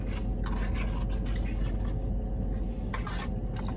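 A plastic fork scraping and clicking a few times against a foam takeout container, with a man chewing, over a steady low hum in a car cabin.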